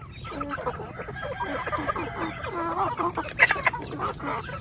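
A flock of young native chickens, three to four months old, clucking and chirping while they feed, with many short calls overlapping.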